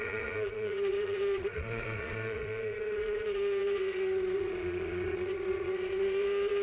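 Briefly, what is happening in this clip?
Motorcycle engine running at high, fairly steady revs on the move.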